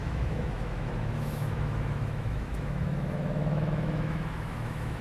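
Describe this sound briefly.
Steady low traffic rumble.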